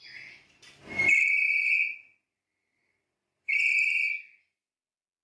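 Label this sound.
lory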